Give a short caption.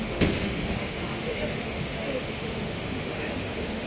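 City street ambience: a steady wash of traffic noise and crowd voices.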